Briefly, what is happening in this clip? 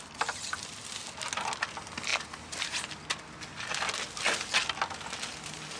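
Clear protective plastic film being peeled off a gloss black plastic front splitter: an uneven run of crackling, crinkling rips and rustles.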